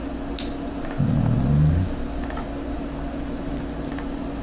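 Computer mouse clicks, about six short sharp clicks with some in quick pairs, over a steady low background hum.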